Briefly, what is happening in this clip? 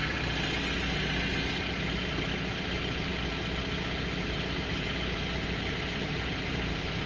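Car engine idling steadily, heard from inside the car's cabin.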